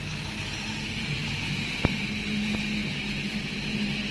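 A toy steam train running on plastic track: the steady whir and hum of its small electric motor and gears, with one sharp click about two seconds in.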